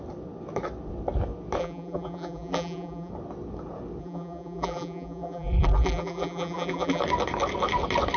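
Spoon stirring a thick gochujang glaze in a bowl, clicking and scraping against the bowl's sides: scattered clicks at first, then quicker, busier stirring from about five and a half seconds in, just after a dull thump.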